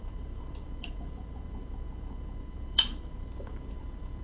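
A few light clicks and one sharp clink about two and a half seconds in from a Ramune soda bottle's glass marble as the bottle is drunk from and tipped, over a steady low hum.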